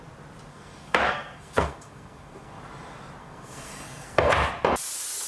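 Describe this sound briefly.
A few knocks as metal paint tins are handled and set down.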